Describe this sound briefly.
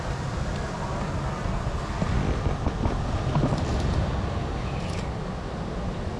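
A cat chewing and eating wet food at close range, with faint clicking mouth sounds, over a steady low background rumble outdoors.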